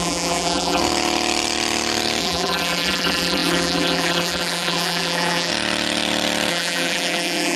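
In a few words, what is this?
tractor engine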